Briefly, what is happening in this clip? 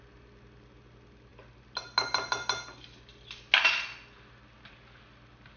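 A metal spoon and glassware clinking: a quick run of ringing clinks.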